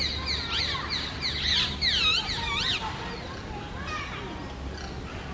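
Rose-ringed parakeets calling: a quick run of shrill calls that sweep up and down in pitch, loudest in the first half, then softer chattering calls.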